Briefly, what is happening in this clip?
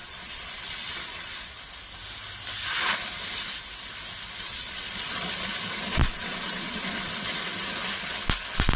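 High-voltage discharge from a homemade 150–200 kV diode-capacitor voltage multiplier, fed by a flyback transformer: a steady hiss of purple brush discharge broken by spells of dense crackling sparks.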